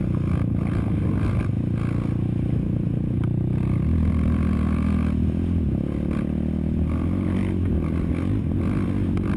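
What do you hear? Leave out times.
A racing quad's engine running hard at high revs, the pitch rising and falling as the rider works the throttle around the dirt track. Clatter and scraping from the rough ground come through alongside it.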